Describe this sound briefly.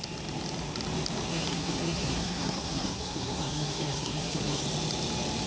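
Road traffic noise heard from a car driving through city traffic: a steady mix of engine and tyre noise.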